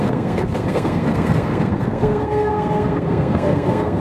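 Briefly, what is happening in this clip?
ALCO WDM3D diesel locomotive's horn sounding in several long blasts.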